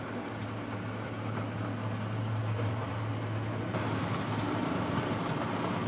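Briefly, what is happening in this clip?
Lima OO-gauge model Class 52 'Western' diesel locomotive running along the track, its small electric motor whirring and wheels rattling on the rails.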